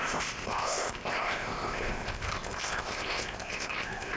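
Chewing and biting into sausages in buns close to the microphone: soft mouth noises with scattered small clicks.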